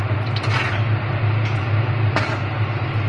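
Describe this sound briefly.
Saba banana strips deep-frying in hot oil, sizzling steadily, with scattered clicks and scrapes of a metal slotted spatula stirring them in the pan. A steady low hum runs underneath.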